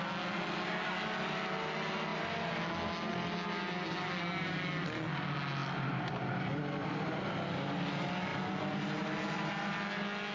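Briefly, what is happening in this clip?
A field of race car engines running together on an oval track, their pitch rising and falling in repeated swells as the cars accelerate and lift around the laps.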